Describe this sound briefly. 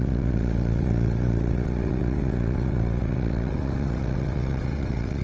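Engine of a remote-controlled zero-turn lawn mower running steadily as the mower drives and mows, its pitch shifting slightly a few times.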